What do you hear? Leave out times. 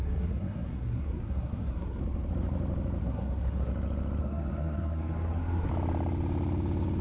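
Yamaha Road Star Warrior 1700's V-twin engine running under way, its pitch rising and falling as it accelerates and eases off through the gears.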